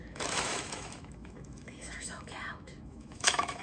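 Thin plastic shopping bag rustling and crinkling as wrapped items are pulled out of it, loudest about half a second in and then softer. A short sharp crackle comes near the end.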